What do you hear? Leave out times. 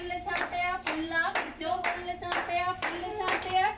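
Hand-clapping game.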